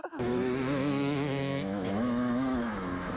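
Enduro dirt bike engine revving hard, its pitch wavering up and down with the throttle, starting suddenly about half a second in.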